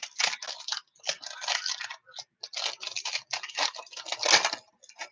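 Foil wrappers of football trading-card packs crinkling and tearing in a run of irregular rustles as hands handle the packs and rip them open.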